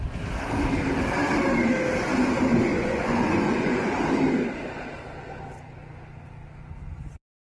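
PKP EN71 electric multiple unit passing close by on the rails. It builds about half a second in, stays loud for about four seconds, then fades as it moves away, and the sound cuts off abruptly near the end.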